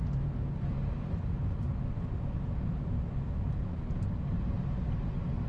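Steady low rumble of a Boeing 737-800's flight deck, with a few faint ticks scattered through it.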